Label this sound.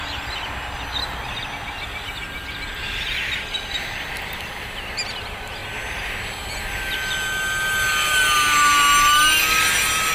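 RC airplane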